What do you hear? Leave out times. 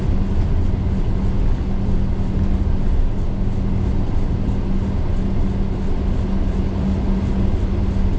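Tour coach driving along, heard from inside the cabin: a steady engine drone with a constant low hum, over road and tyre noise.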